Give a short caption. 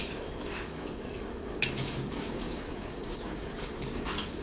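A metal fork clinking and scraping on a plate in short, irregular clicks, with close-up chewing and mouth sounds of eating scrambled eggs and bread.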